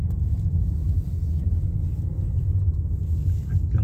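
Steady low rumble of a moving car's engine and road noise heard from inside the cabin.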